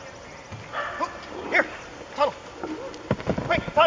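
Border collie barking: short, sharp barks repeated every half second to a second. A quick series of sharp knocks comes near the end.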